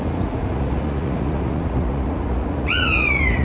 Greenwood, Mount Desert, Lee Road, Co. Cork, Ireland - Buzzards
I went exploring in the woods yesterday evening and came across this pair of Buzzards. I had to get my recorder out quickly as they called to each other above the canopy. I've seen these birds out this direction before. It's nice to see them living so close to the city. It was a very windy evening and you can hear it in the trees, and the little bit of wind noise in the mics. Recorder on a Roland-R07, internal mics. Lightly edited: low cut to reduce wind noise, and stereo width added.
Munster, Éire / Ireland, 4 May, 19:30